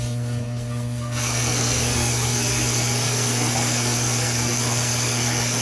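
A steady low hum, joined about a second in by a steady hiss that carries on.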